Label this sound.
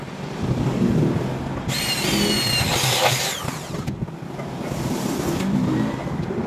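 electric drill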